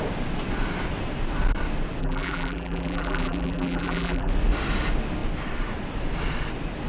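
Volvo L180H wheel loader's diesel engine running as the machine reverses, with its reversing alarm pulsing a little more than once a second. Heavy wind rumble on the microphone underneath.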